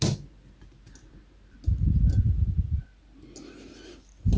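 Hands fitting a metal bracket onto a cassette deck's tape mechanism: a sharp click just after the start, about a second of low scraping and handling noise around two seconds in, and a short dull knock near the end.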